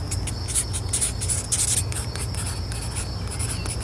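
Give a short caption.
Birds chirping and a steady, pulsing insect trill.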